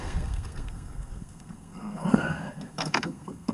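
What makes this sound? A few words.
boat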